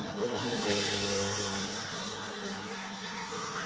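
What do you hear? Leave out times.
Massey Ferguson 260 Turbo tractor's diesel engine idling with a steady hum.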